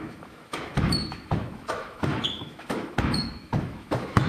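A basketball bouncing repeatedly on a hardwood gym floor, each hit echoing, with several short, sharp sneaker squeaks in between.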